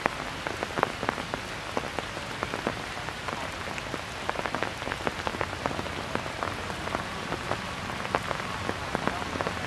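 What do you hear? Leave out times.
Steady rain falling, with many individual drops tapping close by.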